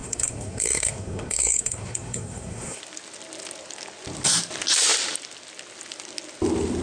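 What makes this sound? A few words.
air rifle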